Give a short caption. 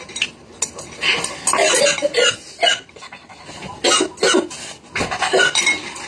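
A woman coughing while eating very spicy noodles. The coughs come in several short fits.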